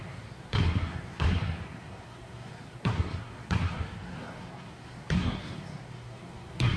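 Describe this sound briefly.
Basketball bounced on a wooden gymnasium floor.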